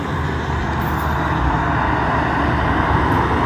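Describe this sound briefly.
Steady outdoor rushing noise that grows slowly louder.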